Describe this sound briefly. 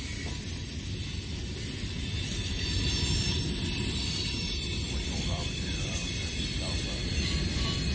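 Freight train cars rolling past.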